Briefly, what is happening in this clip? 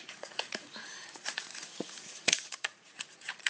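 A Hot Wheels blister pack, plastic bubble and card backing, being handled and pulled open by hand: irregular crinkling and sharp clicks.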